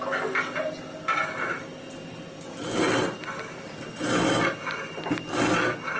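Abrasive stone of a guided knife-sharpening jig drawn along the edge of a serrated knife. A few light clinks and scrapes come first, then three strokes of stone on steel, about one every second and a half.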